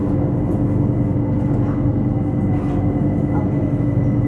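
Bangkok BTS Skytrain car running along the track, heard from inside the car: a steady rumble with an unchanging electric hum.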